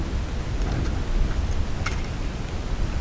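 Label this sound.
climbing gear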